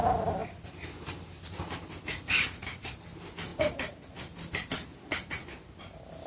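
Yorkshire terrier puppy vocalizing with a short pitched sound that fades out about half a second in, followed by a run of faint, scattered clicks and scuffs.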